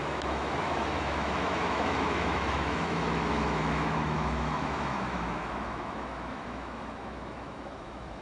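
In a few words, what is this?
car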